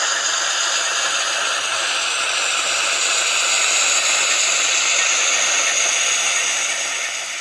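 Sound decoder of an N-scale Fleischmann M62 model diesel locomotive playing its diesel engine sound through the model's tiny speaker, thin and hissy without bass, mixed with the rattle of the model running on the track. It fades near the end as the locomotive moves away.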